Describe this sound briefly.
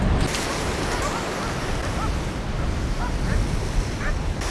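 Wind on the microphone over the surf of the sea below, a steady low rush.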